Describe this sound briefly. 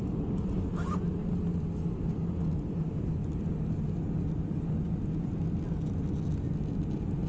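Airbus A319 in flight heard from inside the cabin: a loud, steady, low rumble of engines and rushing air.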